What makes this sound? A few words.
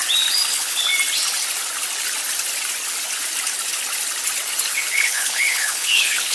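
stream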